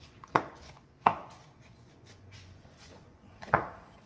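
A hand tool picking dried bedding putty off the glass at the corner of a wooden window sash. It gives three sharp clicks: about half a second in, just over a second in, and near the end.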